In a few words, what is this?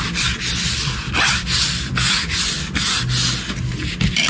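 plastic sheet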